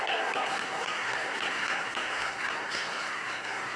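Audience applauding. A few loud, close hand claps come about four a second for the first couple of seconds, then the applause carries on evenly.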